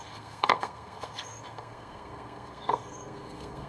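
Plastic syringe drawing old brake fluid out of a master cylinder reservoir: about three short sucking sounds, each with a brief high squeak.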